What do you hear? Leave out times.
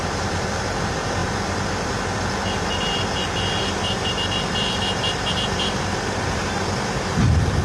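Heavy truck diesel engine running steadily under a trailer loaded with a big steel barge.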